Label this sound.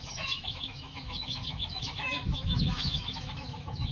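rabbit chewing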